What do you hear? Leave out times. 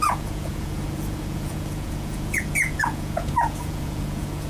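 Toy poodle puppy giving short high cries, each falling in pitch, in two runs of several.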